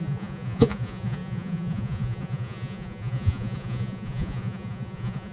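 Hands smoothing and rolling indigo-dyed cloth onto a wooden hongdukkae roller: a soft rubbing and rustling of fabric over a steady low hum, with one sharp knock just under a second in.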